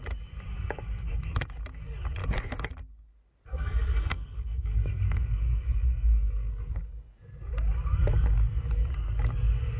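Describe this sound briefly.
Traxxas Stampede 2WD electric RC monster truck driving on asphalt, heard from a camera mounted on it: a motor whine rising and falling with the throttle over a heavy low rumble, with frequent clicks and knocks from the chassis.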